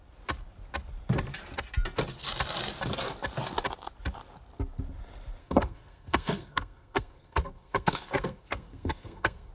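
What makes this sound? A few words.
tamping gravel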